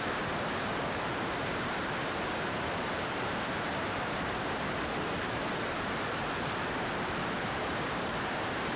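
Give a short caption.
Steady, loud rush of airflow over a camera mounted on the tailplane of an EV-97 Eurostar ultralight in flight, an even roar with no clear engine note standing out.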